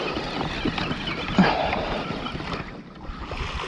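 Water rushing and splashing along a kayak's plastic hull as a hooked tuna tows it, with wind buffeting the microphone. There is a brief louder sound about one and a half seconds in, and the rush eases a little near the end.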